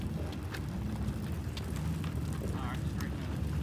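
Drag-strip background: a steady low rumble with people's voices nearby and a few scattered clicks.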